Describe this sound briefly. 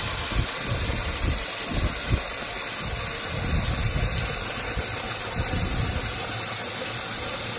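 Vehicle engine running steadily after starting up.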